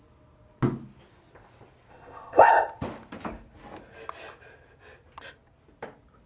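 A sharp thump, then a man's short rising cry, followed by broken sobbing in short gasps.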